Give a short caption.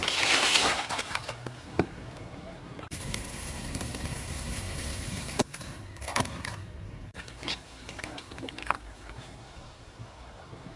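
Objects cracking and crunching under a car tyre in several separate loud bursts, with quieter stretches of low rumble between them.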